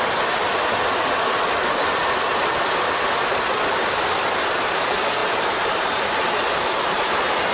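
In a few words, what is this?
engine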